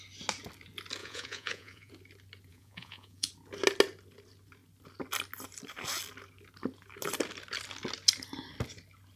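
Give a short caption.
A person chewing and crunching fast food close to the microphone.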